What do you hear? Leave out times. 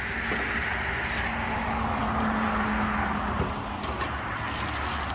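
A motor vehicle going by.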